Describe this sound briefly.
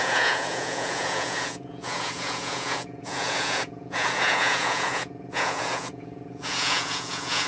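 Airbrush spraying paint: a steady hiss of air and paint that stops for a moment about a dozen times as the trigger is let off.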